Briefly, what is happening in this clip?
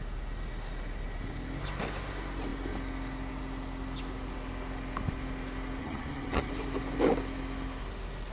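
A plastic snow shovel scraping and knocking against a snow-covered driveway a few times, in short separate strokes.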